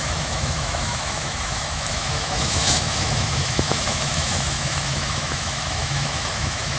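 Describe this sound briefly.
Tomatoes, garlic and salt simmering in rice water in a wok over a wood fire: a steady low bubbling hiss.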